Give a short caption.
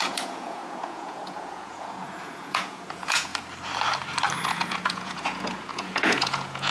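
Small scissors snipping through a stiff clear plastic blister pack, and the plastic crinkling and crackling as it is worked open and handled.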